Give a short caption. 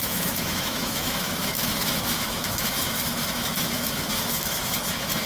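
Hand-held Weco Zauberlichter bengal stick burning, giving a steady hiss with many fine crackles.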